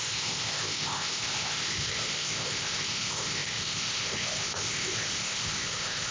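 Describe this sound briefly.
Pork cubes and sliced onions sizzling steadily as they fry in a nonstick wok, stirred with a plastic spatula.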